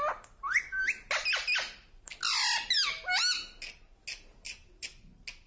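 Indian ringneck parakeet calling: a quick run of squawks and rising whistles, with one harsher, drawn-out screech about halfway through. Then comes a string of about five short, sharp clicks.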